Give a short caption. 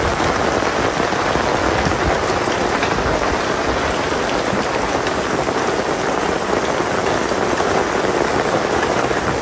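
Steady rain falling on a tent and the forest around it, with no voices.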